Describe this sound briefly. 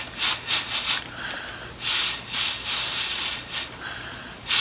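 Short puffs of breath blown through a straw onto wet pour paint, coming in quick clusters of several puffs with brief pauses between, to feather the paint's edges into wispy strands.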